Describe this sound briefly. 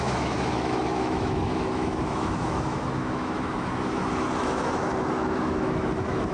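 Helicopter passing.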